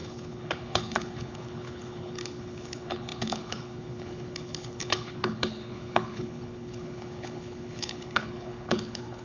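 Hand ratchet and 10 mm socket clicking and clinking as camshaft bearing cap bolts on an overhead-cam cylinder head are loosened: scattered light, irregular clicks, some in quick little clusters.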